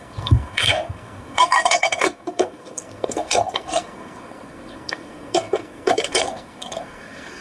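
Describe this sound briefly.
Scattered clinks, small knocks and drips of water and dishes being handled.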